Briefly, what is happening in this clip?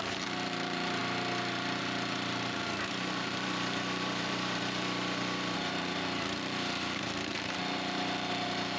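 Small gasoline engine running at a steady speed.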